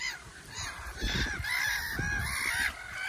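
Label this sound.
gull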